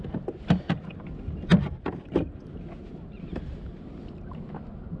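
A handful of sharp knocks and clacks on a fishing kayak, the loudest about 1.5 seconds in, then a few faint ticks, over steady wind and water noise.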